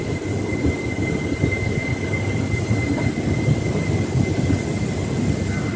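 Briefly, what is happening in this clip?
Passenger train rolling into a station: a steady rumble of coach wheels on the rails.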